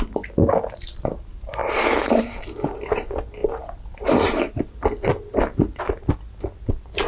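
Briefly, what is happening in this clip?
Close-miked eating: biting and chewing a crisp fried patty and creamy pasta, with many small crunches and wet mouth sounds. There are a few longer, louder stretches.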